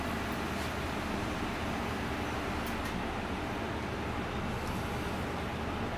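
Steady loud background noise, a low rumble with hiss, unchanging throughout, with a few faint clicks.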